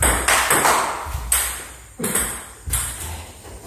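Table tennis rally: the celluloid ball clicks sharply off the rubber paddles and the tabletop, a quick run of strikes about half a second in, then slower, evenly spaced hits. Each click leaves a short echo.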